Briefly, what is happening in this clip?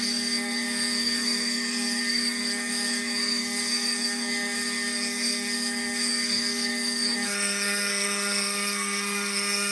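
Milling machine spindle running with a 3 mm end mill plunge-cutting a keyway pocket in a bevel gear's bore: a steady whine over a cutting hiss.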